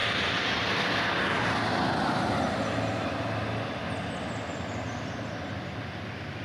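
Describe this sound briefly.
A road vehicle's engine running as it passes close.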